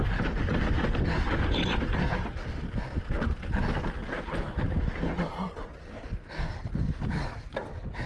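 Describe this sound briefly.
Mountain bike descending a rocky dirt trail: a steady rumble of tyres over stones and wind on the mic, with the chain and frame rattling and the rear hub ratcheting in quick clicks.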